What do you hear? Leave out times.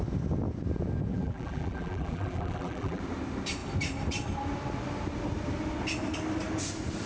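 A Sydney Trains electric train pulls out past the platform. Its motors give a steady whine.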